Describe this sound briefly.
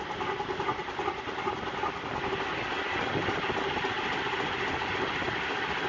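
7¼-inch gauge Tinkerbell live-steam locomotive in steam on a workshop stand.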